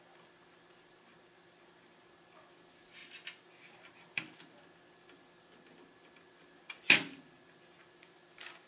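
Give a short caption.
Scattered clicks, taps and knocks of a 3.5-inch hard drive and its cables being handled and set into an open metal DVR chassis.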